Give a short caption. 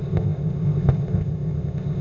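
Steady wind noise on a bicycle-mounted camera's microphone while riding on a wet road with car traffic alongside.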